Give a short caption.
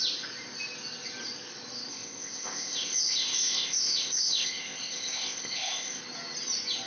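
Birds chirping on a cat-entertainment DVD played through a tube television's speaker.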